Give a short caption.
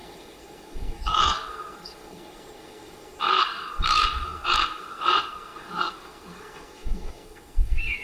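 Crows cawing in repeated bouts of short, harsh calls, several quick caws at a time, with a few faint small-bird chirps in between.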